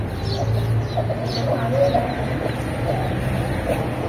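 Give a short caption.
Chickens clucking with small birds chirping.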